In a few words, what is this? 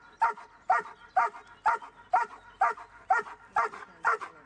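dog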